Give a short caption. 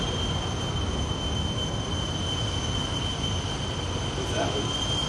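A steady high-pitched whine over a constant low rumble.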